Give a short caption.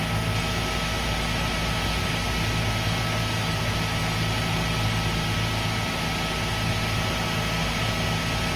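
Electric motor running on a variable frequency drive: a steady low hum.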